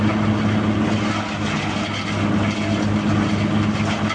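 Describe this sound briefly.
Single-cylinder diesel engine running steadily, driving a compost shredder's rotor as it chops green plant material.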